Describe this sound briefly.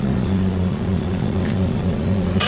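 Steady low electrical hum.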